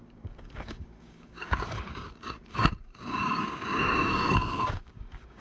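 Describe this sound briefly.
Bricks knocked down and dragged across granule-surfaced roll roofing. Two sharp knocks come first.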